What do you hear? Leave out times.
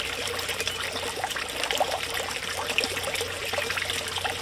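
Backyard pond fountain splashing and trickling steadily as its spray falls back into the water.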